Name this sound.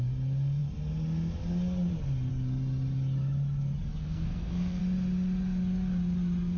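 car engine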